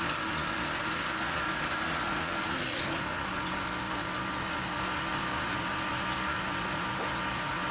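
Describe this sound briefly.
Pressure washer running steadily.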